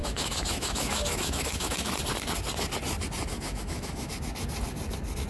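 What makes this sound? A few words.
pencil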